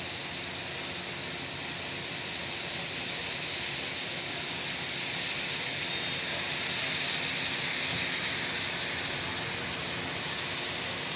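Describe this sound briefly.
Heavy monsoon rain pouring steadily onto a street and trees, an even hiss that swells and eases slightly, mixed with tyres swishing as vehicles pass on the flooded road.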